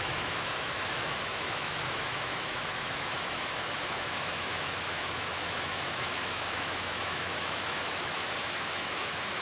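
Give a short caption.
Water rushing steadily through the gates of a sluice, with a low engine hum beneath.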